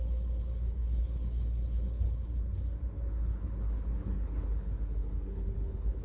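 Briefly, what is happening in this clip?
Taipei Metro Wenhu Line rubber-tyred train running along its guideway, heard from inside the front of the car: a steady low rumble with faint, steady humming tones over it.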